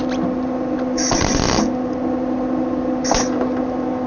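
MIG welder laying short tack welds on rusty car body sheet metal: a half-second crackling burst about a second in and a brief one near the end, over a steady hum. The welds are popping through because of the dirty, rusty metal on the back side.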